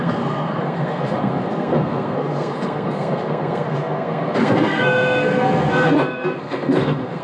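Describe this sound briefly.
Inside a JR West 227-series electric train slowing into a station.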